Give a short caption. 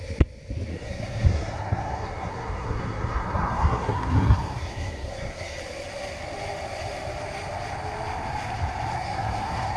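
Wind buffeting an action camera's microphone while a kiteboard planes over choppy water, with rushing water and spray. Low rumbling gusts come and go, with a few sharp knocks along the way.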